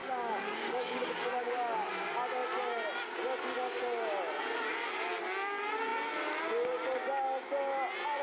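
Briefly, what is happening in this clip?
Several autocross racing buggies running on a dirt track, their engines revving up and down through the gears in a continuous overlapping sound.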